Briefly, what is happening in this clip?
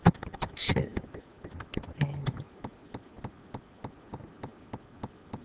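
Typing on a computer keyboard: a quiet run of quick, irregular key clicks with short pauses between words.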